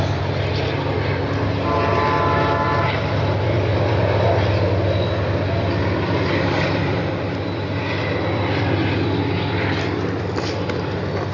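Diesel-electric locomotives working at full power to haul an empty freight train up a steep grade: a steady, heavy low engine drone.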